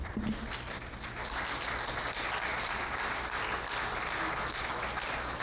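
Church congregation applauding, swelling over the first second and a half, then holding steady.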